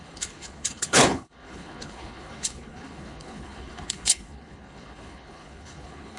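Two pistol shots at an indoor shooting range, about a second and a half apart, each with a short echo, followed by a few light metallic clicks over the range's steady low background noise.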